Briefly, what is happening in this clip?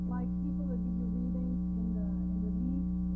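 Loud, steady electrical hum with a stack of buzzing overtones, over a woman's voice talking faintly beneath it.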